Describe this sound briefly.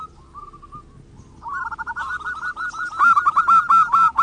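Zebra dove (perkutut) cooing in several phrases of fast rolling coos.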